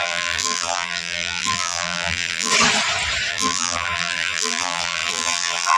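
Metal spatula scraping and stirring chicken pieces in an aluminium kadai, the meat frying and sizzling in the water it has released as that water cooks off. The scrapes come about once a second, and the sound drops out for a moment near the end.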